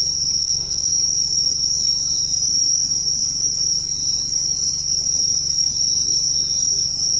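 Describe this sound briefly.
Crickets chirping in a steady, continuous high trill, with fainter intermittent chirps of other insects over it and a faint low hum underneath.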